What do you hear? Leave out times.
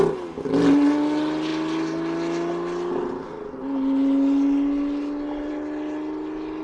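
2009 Lamborghini Murciélago V12 with an upgraded aftermarket exhaust, idling steadily.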